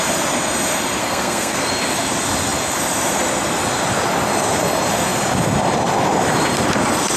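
Freight train cars rolling on the rails: a steady rumble that swells about five and a half seconds in, with a couple of sharp clicks near the end.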